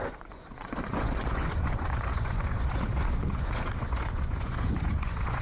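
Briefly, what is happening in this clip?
Mountain bike descending a dirt trail at speed, heard from a camera riding on the bike or rider: wind rushing over the microphone, tyres on loose dirt, and the chain and frame rattling over bumps.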